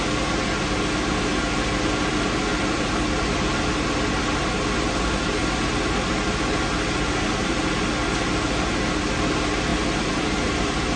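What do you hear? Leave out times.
Steady hum of a fan running inside a small fish house.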